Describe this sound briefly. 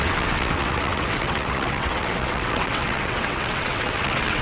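Rain beating on a roof: a steady hiss of rainfall with scattered sharper ticks of individual drops.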